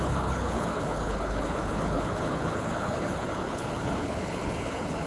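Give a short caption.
Steady running noise of a city bus, heard from inside.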